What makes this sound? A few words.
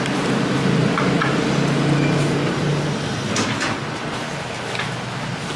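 elevator door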